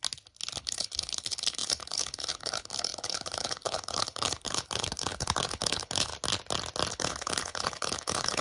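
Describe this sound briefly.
Long false fingernails rapidly tapping and scratching on a glossy plastic phone case.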